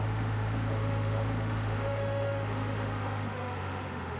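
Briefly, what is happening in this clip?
New Holland 5630 tractor's diesel engine running steadily under load as it pulls a three-bottom mouldboard plough.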